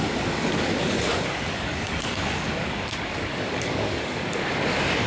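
Steady wash of sea waves breaking on the shore, with a few light sharp clicks scattered through it.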